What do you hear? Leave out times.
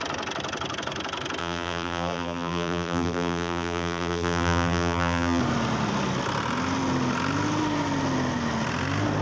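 Fiat 480 tractor's three-cylinder diesel engine running at idle.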